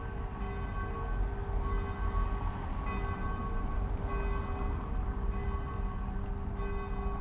Leuschnerdamm, Berlin, Deutschland - engelbecken 6 oclock ringing
It is the 6 o'clock ringing at the Engelbecken in Kreuzberg .
The large open space is lovely to hear, and the St Michael church's ringing makes the whole site swing.